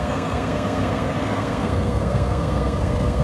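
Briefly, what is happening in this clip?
Case IH 8260 Axial-Flow combine running steadily, a constant heavy engine drone.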